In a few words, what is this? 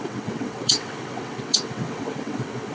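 computer mouse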